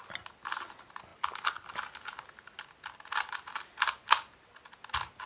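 3x3 Rubik's Cube being twisted by hand: the plastic layers click and clack in light, irregular runs of quick turns.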